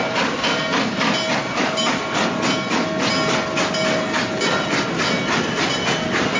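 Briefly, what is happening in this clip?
Norfolk & Western Class J 611, a 4-8-4 steam locomotive, passing close by under power, its exhaust chuffing in a quick, even beat. After the engine goes by, the beat gives way to the rumble and clickety-clack of the passenger cars rolling past.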